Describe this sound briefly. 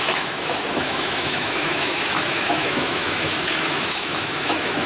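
Automatic UV screen printing machine for plastic rulers running.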